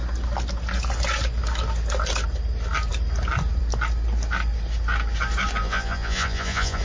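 Cooked beans and their broth being scooped by hand from a clay pot and dropped into a pot of melted butter: irregular wet splats, plops and scrapes, over a steady low hum.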